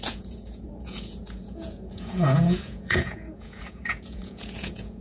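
Foil seals being torn open and straws pushed into small plastic banana-milk bottles: light tearing and crinkling with a few sharp clicks, the sharpest just after three seconds in. A brief voice sounds about halfway through.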